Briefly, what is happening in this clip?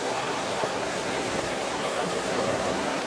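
Steady noise of a swimming race in an indoor pool: continuous splashing from several swimmers doing front crawl, mixed with a background hum of voices.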